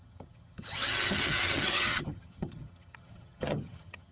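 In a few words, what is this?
drill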